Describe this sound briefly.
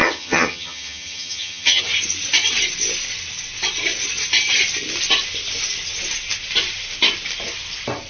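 Potato wedges sizzling as they shallow-fry in oil in a hammered brass kadai. A metal spatula scrapes and clicks against the pan again and again as the potatoes are turned.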